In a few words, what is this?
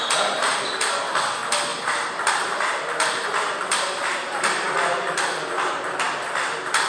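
table tennis ball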